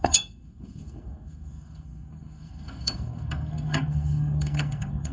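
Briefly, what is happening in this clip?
Sharp metal clinks and clicks of steel collet wrenches against the router's collet nut and bit as the bit is swapped and the nut tightened.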